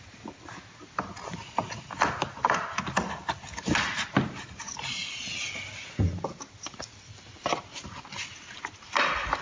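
Wooden spindle and spacers being pushed by hand into the rebate of a handrail and base rail: a scatter of light wood-on-wood knocks and clicks, with a short scraping slide about five and a half seconds in and a sharper knock near the end as the last spindle seats.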